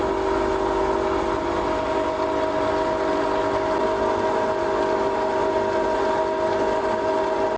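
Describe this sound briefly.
Benchtop drill press motor running steadily with a whine, drilling a wooden dowel, with a few brief breaks.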